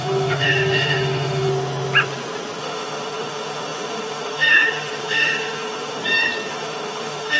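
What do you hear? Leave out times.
Wild songbirds calling faintly.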